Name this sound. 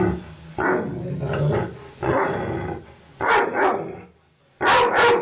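dog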